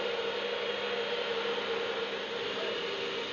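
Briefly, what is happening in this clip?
A machine running steadily, a loud continuous whirring drone with a steady hum and no strikes or impacts.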